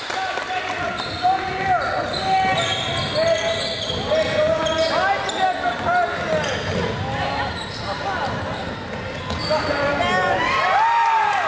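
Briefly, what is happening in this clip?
Basketball being played on a gym's hardwood floor: many short, rising-and-falling sneaker squeaks and the thud of the ball being dribbled, with spectators' voices, all echoing in the hall.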